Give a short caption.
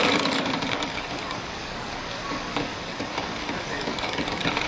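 The small engine of a Wilesco model steam tractor running fast, with a rapid, even mechanical clatter and hiss.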